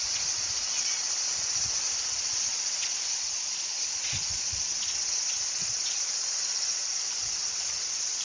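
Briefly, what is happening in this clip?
Steady high-pitched chorus of summer insects.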